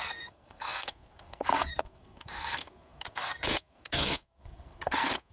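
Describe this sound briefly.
Cordless impact driver running in the oil pan bolts: many short trigger bursts.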